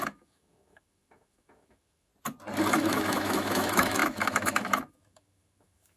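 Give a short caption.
Electric household sewing machine stitching in three runs.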